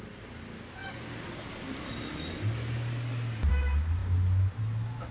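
Street traffic with a motor vehicle's engine running close by, a low rumble that swells about two and a half seconds in and is loudest near the end.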